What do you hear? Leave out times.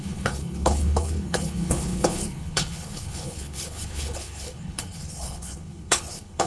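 A spoon stirring a thick milk-and-ghee mixture in a stainless steel pan, with irregular scrapes and knocks of the spoon against the metal over a low rumble.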